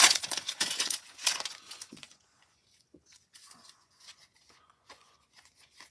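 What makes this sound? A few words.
card pack wrapper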